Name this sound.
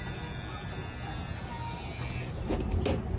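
pet trimmer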